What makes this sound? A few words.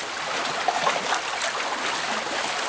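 waves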